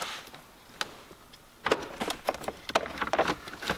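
Hard plastic clicks and knocks from a car's glove box and cabin air filter housing being opened by hand: a single click about a second in, then a run of sharper clicks and knocks over the last two seconds.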